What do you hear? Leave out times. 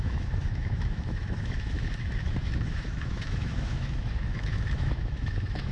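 Wind buffeting the microphone and water rushing past the hulls of a small catamaran under sail at speed, a steady loud low rumble with a faint high whistle running through it.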